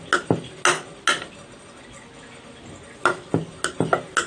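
Knife cutting set semolina barfi in its tray, the blade clicking against the tray: a few sharp clicks, a pause of about two seconds, then another run of clicks.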